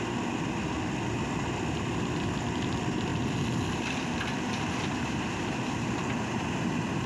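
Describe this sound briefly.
JCB 3DX backhoe loader's diesel engine running steadily while the backhoe digs soil and swings to dump it into a tipper truck, with a few brief knocks from the bucket and arm.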